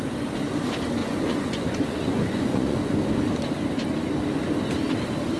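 Strong wind buffeting the microphone over water rushing past the hull of a sailing yacht, a steady low rumble with a few faint ticks.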